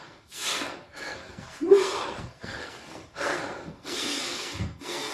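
A man breathing hard and fast after a round of burpees, about seven heavy breaths, roughly one a second. A short voiced gasp comes about two seconds in.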